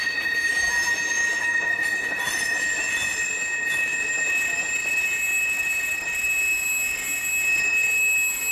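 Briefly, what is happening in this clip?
Freight cars rolling through a curve, their wheel flanges squealing in steady high tones over the rolling noise of the wheels.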